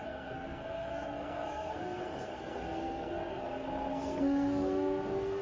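E233-5000 series electric train's inverter and traction motors whining, heard from inside the car. Several tones rise slowly in pitch as the train gathers speed, over a steady rumble of wheels on the rails.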